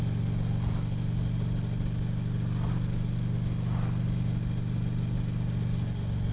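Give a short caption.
The V-twin engine of a 2014 Harley-Davidson Ultra Classic Limited motorcycle running steadily at cruising speed, with an even rush of wind and road noise.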